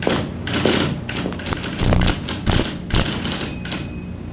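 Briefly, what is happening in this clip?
Typewriter being worked: paper rustling as a sheet is pulled out and a new one fed in, with single keystroke clacks and thunks at irregular intervals.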